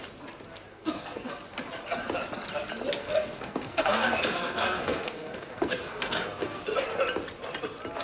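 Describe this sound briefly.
Indistinct voices in the background, with scattered small clinks and knocks throughout.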